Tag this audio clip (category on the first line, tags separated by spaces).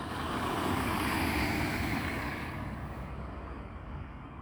Sound effects > Vehicles
car engine vehicle